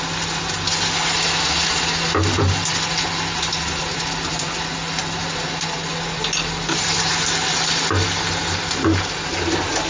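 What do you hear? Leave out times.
Hot oil sizzling steadily as batter-coated cauliflower florets (bajji) deep-fry in a steel kadai.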